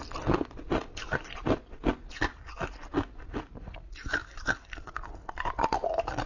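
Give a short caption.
Hard clear ice cubes being bitten and chewed, a continuous run of sharp crunching cracks.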